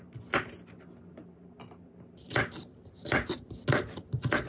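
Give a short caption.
Chef's knife slicing bell peppers into thin strips on a wooden cutting board.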